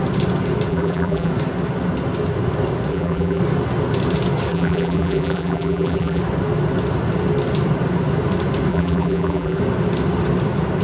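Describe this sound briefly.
Malt mill running steadily, crushing malted barley as it feeds from the hopper: a loud, even mechanical drone.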